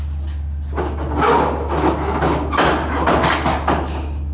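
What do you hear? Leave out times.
Portable sheet-metal brake worked by hand to bend aluminium trim coil: clusters of sharp metal clanks and rattles as the clamp and bending leaf are swung and the thin sheet is handled. There are three main spells of clanking with quieter pauses between, over a steady low hum.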